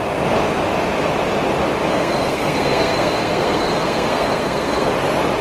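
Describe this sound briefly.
Bombardier R142 subway car running through a tunnel, heard from inside the car: a steady rumble and rush of wheels on rail.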